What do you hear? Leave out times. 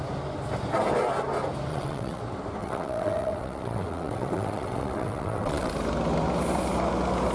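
Vintage vehicle engines heard in turn across cuts.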